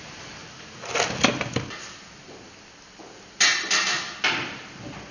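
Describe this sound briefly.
Kitchen clatter.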